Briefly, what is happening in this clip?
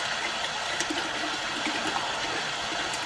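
Water pouring from a garden hose into a plastic bucket as it fills: a steady splashing rush.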